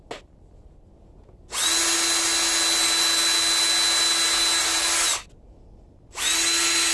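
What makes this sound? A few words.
drill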